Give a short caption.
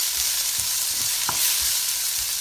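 Chopped onions, ginger and garlic sizzling steadily in hot oil in a non-stick pan, with a wooden spoon stirring them and knocking against the pan now and then.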